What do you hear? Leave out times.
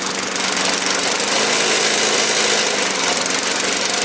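1991 Tecumseh 4 hp single-cylinder four-stroke engine on a Craftsman Eager-1 push mower, running steadily.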